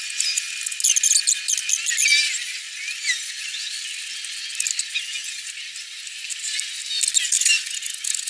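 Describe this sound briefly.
Scraping and squeaks of a plastic spreader working wood filler into gaps in a pallet-wood tabletop. The scrapes come in short scattered bursts with quieter stretches between, and they sound thin, with no low end.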